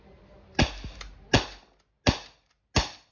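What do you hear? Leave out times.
Umarex T4E TR50 .50-caliber CO2 revolver firing six sharp shots in quick succession.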